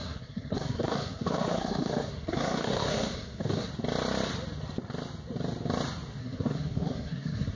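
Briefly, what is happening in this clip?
2009 Yamaha Grizzly 700 ATV's single-cylinder engine revving up and down while stuck in deep mud, its 29.5-inch Outlaw 2 tires spinning.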